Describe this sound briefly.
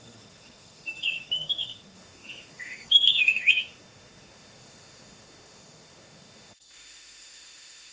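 Flame-throated bulbul singing.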